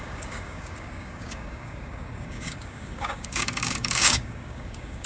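Handling noise: a few light clicks, then a dry rubbing scrape lasting about a second, loudest about four seconds in, over a steady low rumble.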